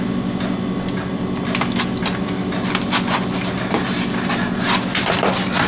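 Disposable aluminium foil pan crinkling and clicking as hands press and piece pie-crust dough into it, the crackles starting about one and a half seconds in and busiest near the end, over a faint steady hum.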